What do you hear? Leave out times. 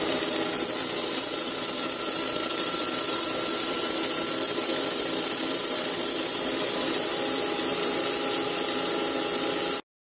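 Ferrari bench drill press running steadily on its roller-chain drive: a continuous motor hum with steady tones under the whir and rattle of the chain over its sprocket clusters.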